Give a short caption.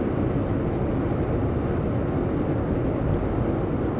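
Steady road and engine noise inside a moving car's cabin.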